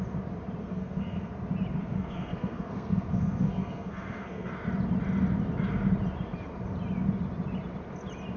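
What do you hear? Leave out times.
Bald eagles giving alert calls.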